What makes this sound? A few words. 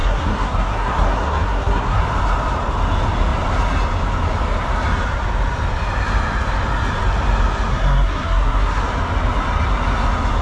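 train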